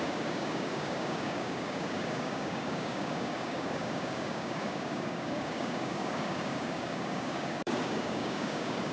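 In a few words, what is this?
ocean waves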